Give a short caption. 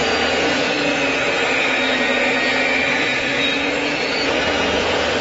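Portable table saw running, its blade cutting a half-inch-deep groove along a wooden board in one of several passes.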